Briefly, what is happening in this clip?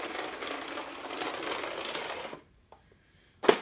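Hurricane Spin Broom manual push sweeper being pushed over the floor: its wheel-geared roller brush and rubber-geared spinning edge discs make a steady mechanical whirring rattle.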